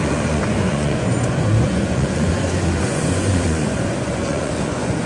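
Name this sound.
bus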